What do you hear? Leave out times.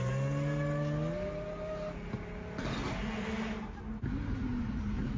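Loud Lamborghini supercar engines at highway speed, heard from inside an accompanying car. They accelerate.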